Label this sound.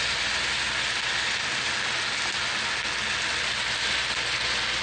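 frying food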